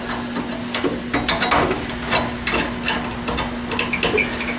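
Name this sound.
wrench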